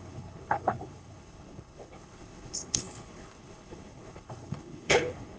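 A few faint, scattered clicks and small knocks over quiet room tone. The loudest comes a little past four and a half seconds in, with another just after it.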